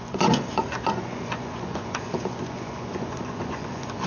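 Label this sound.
camera handling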